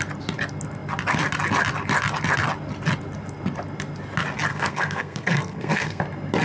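Steel ladle scraping round and pressing wet bael fruit pulp against a plastic basket used as a strainer: a rasping scrape in the first half, then a few sharp taps of the ladle on the basket.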